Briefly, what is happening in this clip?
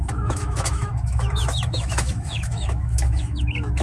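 Chickens clucking and peeping: many short falling peeps and soft clucks.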